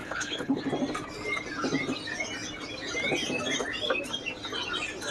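Many small caged songbirds chirping and twittering at once, a dense overlapping chorus of short high calls with scattered light clicks.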